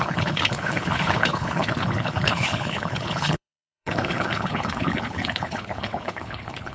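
Curry gravy boiling vigorously in an aluminium kadai, a steady bubbling with many small pops. It breaks off for a moment of silence about halfway through.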